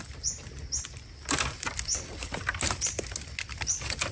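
Dry bamboo twigs and leaf litter rustling and crackling as a hand pushes into a wild bamboo clump, with two sharper snaps about one and a half seconds in and just before three seconds.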